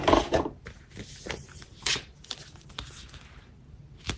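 Paper and card packaging being handled: a loud rustling crackle at the start, then a few soft rustles and ticks as the instruction card is pulled out and held.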